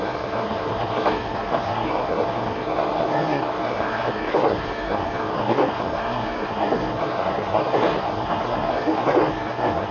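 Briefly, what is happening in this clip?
Meitetsu 3300 series electric train running between stations, heard from on board.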